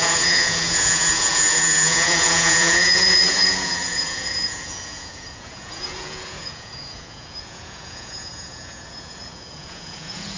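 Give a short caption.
Home-built tricopter's three brushless motors (2216, 900 kV) spinning 8x4.5 carbon-fibre props in flight.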